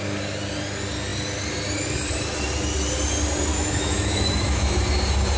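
Candy GO 510 GrandO washing machine speeding up into a spin: the drum motor's whine rises in pitch and levels off about four and a half seconds in, over a low drum rumble that grows louder.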